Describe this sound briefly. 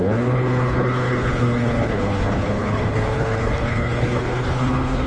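Onboard sound of a Rotax two-stroke kart engine running hard, its pitch repeatedly rising and falling as the kart accelerates and lifts off around the circuit.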